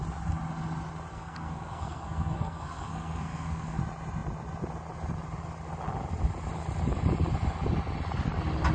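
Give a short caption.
Kubota DC-105X combine harvester running as it drives closer, a steady diesel engine hum with machinery noise that grows louder.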